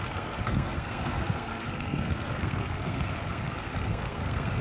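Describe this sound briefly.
Wind rushing over a hand-held phone's microphone and the rumble of bicycle tyres on bumpy asphalt while riding.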